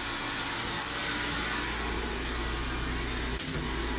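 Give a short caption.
Steady hum and rushing noise inside a Metro-North Comet IV rail car's restroom, from its ventilation and running gear, with a deep rumble beneath.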